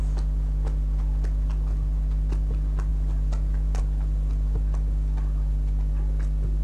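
Playing cards being flipped down one after another in a game of Snap: light clicks about twice a second, slightly irregular, over a steady low electrical hum.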